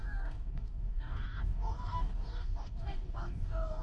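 Minibus engine and road rumble inside a crowded passenger cabin, with a high voice over it in long held notes that slide up and down.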